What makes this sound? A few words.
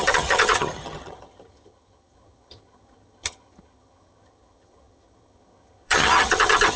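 tractor engine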